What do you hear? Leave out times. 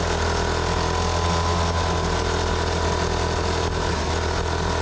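Small motorcycle engine running at a steady speed while riding.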